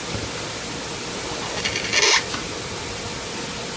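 Brush-tip Faber-Castell PITT Artist Pen marker drawing a stroke on paper: a short soft swish about two seconds in, over quiet room tone.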